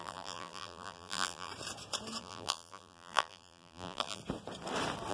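Cockatoo clambering on a cardboard tube: its claws grip and scrape the cardboard, with crinkling and tearing sounds and a few sharp clicks around the middle.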